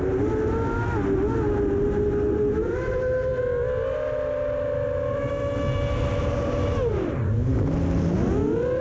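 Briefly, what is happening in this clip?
FPV drone's electric motors and propellers whining, heard from the onboard camera, with air rushing past.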